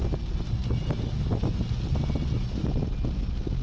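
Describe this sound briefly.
Inside a car's cabin while driving through a rainstorm: a steady low rumble of engine and tyres on the wet road, with rain hissing and drumming on the roof and windshield in many scattered sharp taps.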